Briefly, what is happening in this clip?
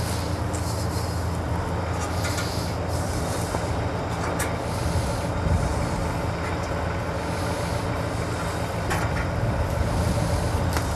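A truck engine idling steadily with a low, even hum, with a few sharp clicks or knocks over it.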